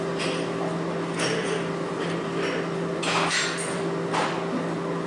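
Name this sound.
wrench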